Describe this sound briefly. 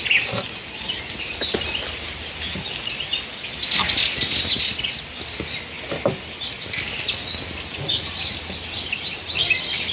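Outdoor ambience with small birds chirping in the background throughout, and a few light clicks or knocks here and there from handling.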